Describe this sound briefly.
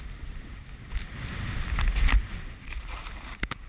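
Snowboard riding down a snowy slope.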